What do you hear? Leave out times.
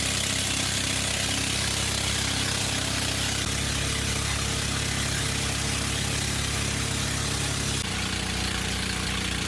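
Bangka outrigger boat's engine running steadily while underway, a loud, even drone.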